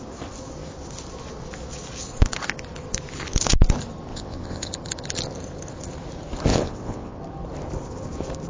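Close crackling rustles and knocks of a handheld phone being handled, with a loud burst about three and a half seconds in and single sharp clicks before and after, over a steady low hum inside a stopped subway car.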